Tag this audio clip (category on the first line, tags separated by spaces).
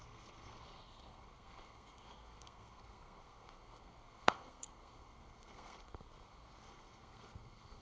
Sound effects > Human sounds and actions
atmophere recording field